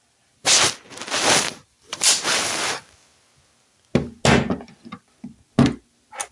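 Handling noise on a wooden tabletop as the airgun revolver and its parts are moved. Scraping and rustling in the first half, then a run of dull thunks and knocks, the loudest a little past the middle.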